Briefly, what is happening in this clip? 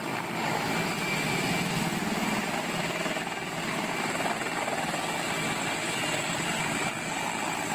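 CH-53 heavy transport helicopter flying low: loud, steady rotor noise with a constant high whine from its twin turbine engines.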